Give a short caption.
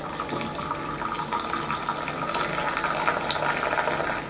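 Hot milk tea pouring from a pan into a glass mug: a stream of liquid splashing into the mug.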